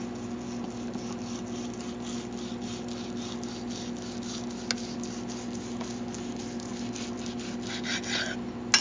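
Knife sawing back and forth through a piece of cooked meat on a wooden cutting board: faint rhythmic scraping strokes, with a sharp click about five seconds in and another near the end. A steady low hum sits underneath.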